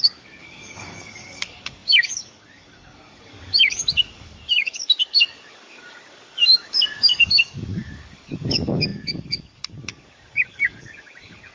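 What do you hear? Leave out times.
White-rumped shama singing a run of varied phrases: clear whistles, sharp chirps and fast trills, coming in bursts with short gaps.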